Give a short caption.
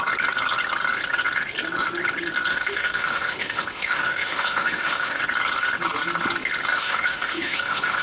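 Used engine oil running and dripping steadily from a loosened oil filter on a 6.1 Hemi, draining past the filter's diverter spout.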